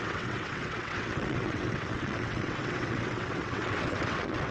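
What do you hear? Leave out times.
Motor vehicle travelling along a street: steady road and wind noise.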